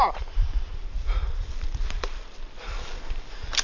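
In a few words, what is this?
man's voice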